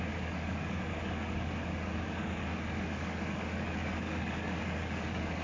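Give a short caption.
Kubota DR120 rice combine harvester running, its engine and machinery making a loud, steady drone with a deep low hum as it moves on its crawler tracks.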